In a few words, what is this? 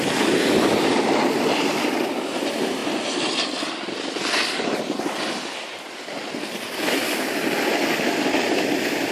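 snowboard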